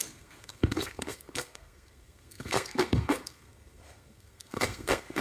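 A baby's short, wet mouth sounds: clicks, lip smacks and brief grunts, coming in small clusters with gaps between.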